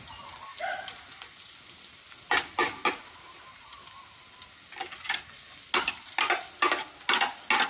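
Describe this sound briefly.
Metal spatula scraping and tapping against a metal wok in quick, regular strokes while stir-frying.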